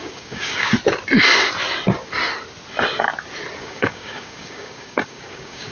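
Hikers' shoes scuffing and knocking on dry rock while scrambling up a steep gully: a handful of sharp knocks at uneven intervals, with a brief rustling rush about a second in.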